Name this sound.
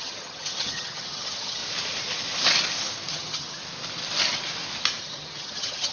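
animal calls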